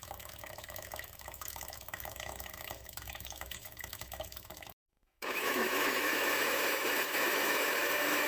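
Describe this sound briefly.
Water pouring into a plastic blender jug onto dried shrimp.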